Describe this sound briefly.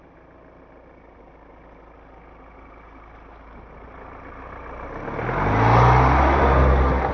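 Ford Ranger Raptor pickup approaching along a dirt track, engine and tyres growing steadily louder.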